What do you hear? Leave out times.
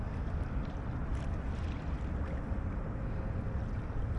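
Steady wind noise buffeting the microphone aboard a small sailboat under way, a low rumble with no clear pitch.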